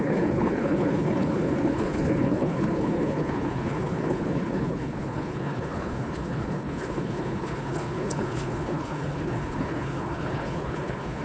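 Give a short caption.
A steady low outdoor rumble.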